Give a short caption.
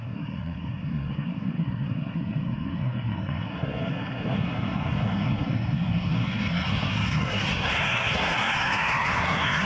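F-15E Strike Eagle twin-turbofan jet taking off at night.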